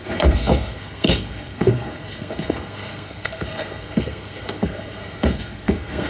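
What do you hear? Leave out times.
Sneakers stepping and stomping on a tiled floor during footwork: about a dozen irregular thuds and scuffs.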